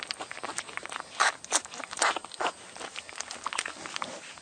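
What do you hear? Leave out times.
Eight-day-old French Bulldog puppies suckling at their mother's teats.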